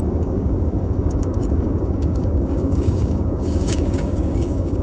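Steady low rumble of road and engine noise inside a moving car's cabin, with a faint click about four seconds in.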